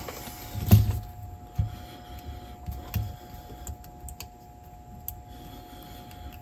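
Light clicks, taps and small knocks of hands and tools working on a cassette deck during reassembly, the loudest knock about half a second in, over a faint steady tone.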